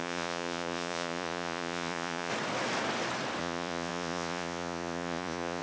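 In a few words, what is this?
wind and water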